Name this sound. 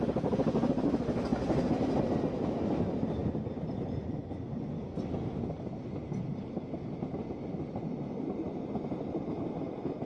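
steam train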